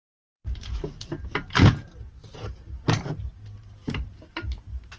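Clatter of a disassembled electric jigsaw being handled: irregular knocks and clinks of its metal and plastic housings and parts against each other and the workbench, starting a little under half a second in and loudest about one and a half seconds in, over a low steady hum.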